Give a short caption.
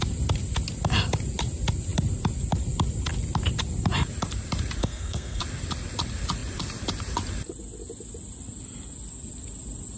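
Pestle pounding chilies and salt in a clay mortar.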